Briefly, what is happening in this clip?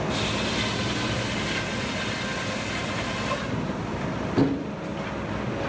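Frick "0-C" circular sawmill running with a steady hum.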